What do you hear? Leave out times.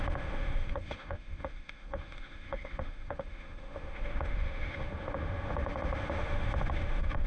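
Mountain bike descending a rough dirt singletrack: tyres rolling over roots and rocks with constant rattling and knocking from the bike's frame and chain.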